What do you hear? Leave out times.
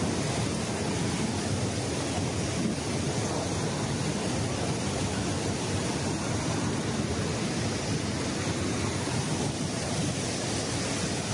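Waterfall rushing, a loud steady noise without breaks.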